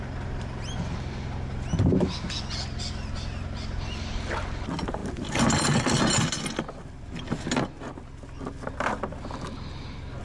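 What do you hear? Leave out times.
An engine runs at a steady low hum.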